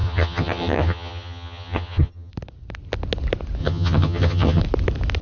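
Rain: scattered sharp drop ticks at irregular intervals over a low wind rumble on the microphone. About two seconds in there is a single thump and a moment of near silence, and then the ticks come thicker.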